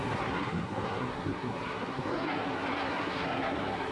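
Boeing 747-8F freighter's four General Electric GEnx turbofans running at takeoff thrust as it rolls and lifts off: a loud, steady, deep rush of jet noise, with wind buffeting the microphone.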